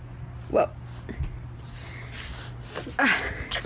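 A toddler's small vocal sounds in a quiet room: a brief voiced squeak about a second in, then a breathy "ah" near the end.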